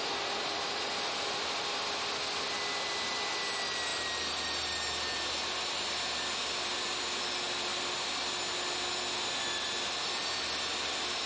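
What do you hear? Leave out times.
DeWalt jobsite table saw running steadily with a dust-extraction vacuum attached, cutting 3/4-inch plywood.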